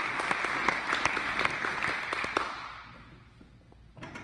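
Applause, a dense patter of many people clapping, fading out about three seconds in. A short thump comes near the end.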